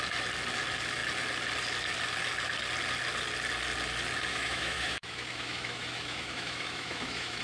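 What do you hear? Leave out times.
Small water feature trickling and splashing steadily over gravel and stones, with a low steady hum underneath.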